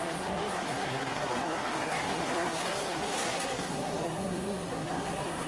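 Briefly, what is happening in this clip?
An MBTA Red Line subway train runs along the station platform.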